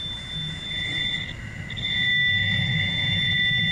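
Audio track presented as a recording of the 1977 Wow! signal: a steady high-pitched whistle that swells in level from about a second in. A second, higher steady tone drops out briefly near the middle, over a deeper rumble.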